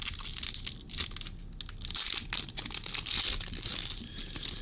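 Foil Pokémon Crown Zenith booster pack wrapper crinkling and tearing as it is opened and the cards are pulled out, in irregular crackly rustles with the loudest rip about two seconds in.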